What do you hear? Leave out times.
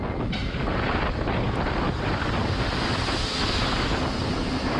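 Steady wind rushing over the microphone of a camera on a road bike moving at about 40 km/h.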